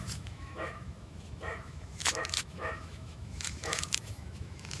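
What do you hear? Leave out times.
Fingers peeling the thick rind off a large lime, with irregular small crackles and tearing clicks as the peel comes away. Chickens call faintly in the background, a few times.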